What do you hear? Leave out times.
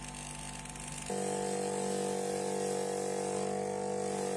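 Crown bench grinder running with a steady motor hum, its abrasive wheel grinding rust and scale off steel pliers. The loudness and tone shift abruptly several times.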